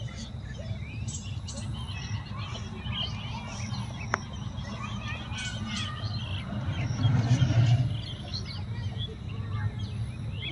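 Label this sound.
bird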